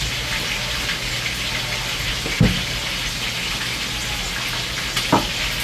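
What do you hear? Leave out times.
Chicken frying in a pan, a steady sizzle, likely a batch being browned for brown stew chicken. A few sharp knocks of a knife striking a plastic cutting board as bell pepper and tomato are sliced.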